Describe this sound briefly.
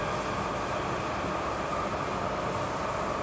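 An SMRT C751B metro train running, heard from inside the carriage.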